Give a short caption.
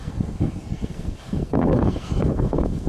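Wind buffeting the microphone, a low, uneven rumble.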